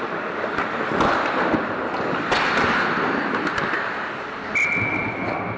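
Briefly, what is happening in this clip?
Ice hockey play around the goal: skates scraping the ice, sticks clacking, and sharp puck impacts.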